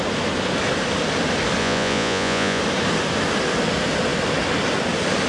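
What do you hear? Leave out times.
Sea surf breaking and washing over a rocky shore, a steady rush of noise.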